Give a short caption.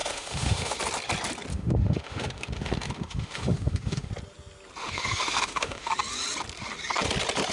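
Radio-controlled toy monster truck driving over loose gravel, its tyres crunching the stones in loud, uneven bursts.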